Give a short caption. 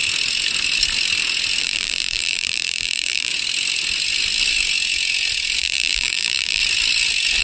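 Mountain bike riding over a rutted, rocky dirt track, heard through a handlebar-mounted camera: a steady hiss with scattered rattles, knocks and low thumps from the bumps.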